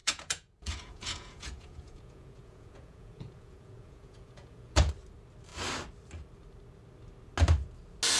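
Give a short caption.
Steel tubes and brackets knocking and clinking against each other and the metal bench top as a frame is fitted together.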